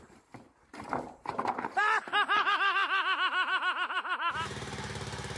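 Rapid high-pitched laughter, a run of about eight quick pulses a second lasting about two seconds. It cuts off suddenly to a steady engine running.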